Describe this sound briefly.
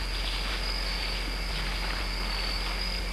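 Crickets chirping steadily over a low hum.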